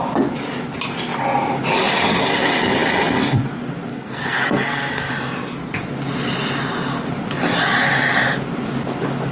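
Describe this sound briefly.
Close-miked eating of instant ramyun noodles with cabbage kimchi.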